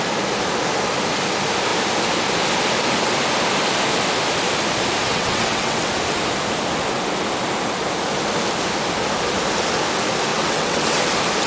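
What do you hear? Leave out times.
Heavy storm surf from a hurricane swell breaking and washing onshore.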